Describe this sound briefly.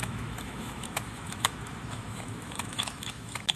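Tangled grass being pulled and torn by hand off a brush cutter's trimmer head.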